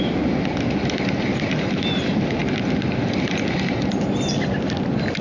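Steady outdoor background noise with scattered small clicks and a few short high chirps, and one sharp knock about five seconds in.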